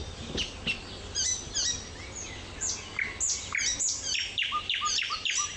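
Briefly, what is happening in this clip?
Songbirds chirping and singing in short, varied phrases and trills.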